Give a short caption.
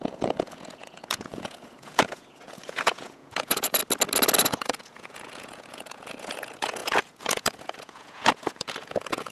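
Rear parcel-shelf trim and carpet of a Lexus SC400 being pulled out by hand: a run of sharp clicks and crackles from plastic clips and stiff trim.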